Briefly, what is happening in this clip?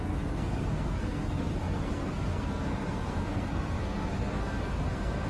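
Steady low rumble and hiss inside a coach bus cabin, with a faint steady whine: the bus's running engine and air conditioning.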